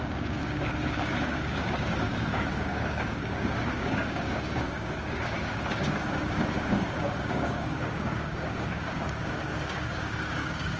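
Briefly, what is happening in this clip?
Fendt 936 tractor's six-cylinder diesel running steadily under load, driving an FAE forestry mulcher whose rotor shreds young pine trees.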